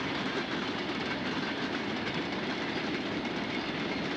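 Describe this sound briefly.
A long mixed freight train rolling steadily past at speed: the continuous rumble and rattle of its hopper, tank and lumber cars' wheels on the rails.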